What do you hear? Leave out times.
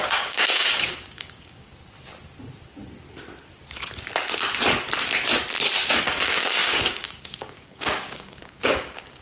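Glossy slime with clay mixed in being squeezed and kneaded by hand, giving sticky crackling and popping as air pockets are squashed.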